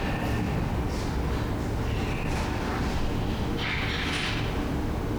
Poznan, Fredry street, Grand Theater - practice
recorded in one of the corridors of the Grand Theatre in Poznan. Orchestra member practicing their instrument. A few employees walk across the corridor giving me suspicious looks. One of them sings a little tune. (sony d50)
Poznań, Poland, 9 June 2018